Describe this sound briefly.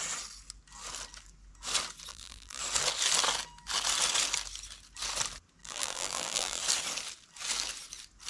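Dry leaf litter and loose stones crunching and crackling in irregular bursts as an RC crawler truck picks its way over a rocky forest floor. A faint thin whine from the truck's electric drivetrain comes and goes underneath.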